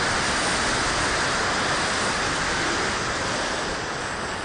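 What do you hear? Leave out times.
Motor and propeller of an FPV radio-controlled model airplane, heard through the onboard camera's microphone under heavy wind rush. The motor's pitch rises and falls with throttle and manoeuvres.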